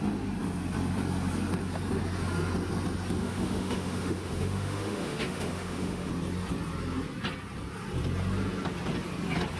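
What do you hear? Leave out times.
JCB backhoe loader's diesel engine running steadily under load while the front bucket works the soil.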